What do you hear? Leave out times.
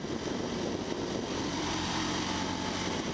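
Ducati 1098's L-twin engine running under way, heard through heavy wind rush on a side-mounted camera.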